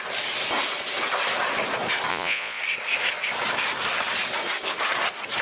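Master Blaster forced-air car dryer running, its motor-driven blast of warm air blowing water off a wet wheel and tire: a loud, steady rush of air with a whine in it, wavering a little as the nozzle is moved around the wheel.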